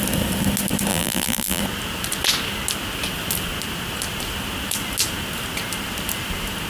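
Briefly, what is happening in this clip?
Firewood crackling and popping as it burns in a fire pit.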